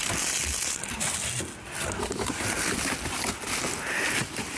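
Cardboard box and plastic packaging being handled: crinkling and rustling with scattered light clicks and taps.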